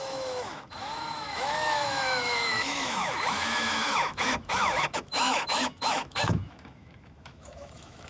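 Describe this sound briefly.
Power drill running in repeated stop-start bursts, its motor whine sweeping up and down in pitch as it spins up and slows.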